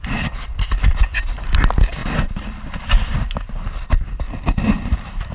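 Loud scraping and crackling with many sharp clicks, starting under half a second in and stopping near the end.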